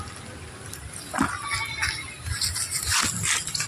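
Freshly caught fish flapping and slapping against a plastic bucket: four short, sharp knocks, one about a third of the way in and three in the last second and a half, the last the loudest.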